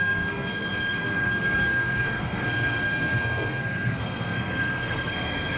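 A household water pumping station's electric surface pump running steadily: a constant hum with a thin high-pitched whine. It is building water pressure for the house's plumbing.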